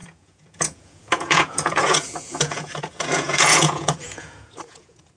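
Hand tools being set down and a circuit board being turned over and handled on a wooden workbench: a few light clicks, then a busier run of clicks and rattles for about three seconds that stops shortly before the end.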